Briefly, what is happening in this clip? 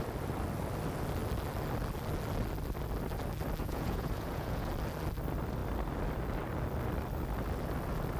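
Yuneec Q500 quadcopter's electric motors and propellers running steadily in flight, heard from the camera on board with wind noise over it.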